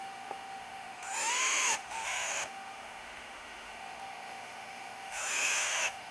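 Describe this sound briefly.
Cordless drill-driver driving small screws through a steel piano hinge into a plywood seat pan.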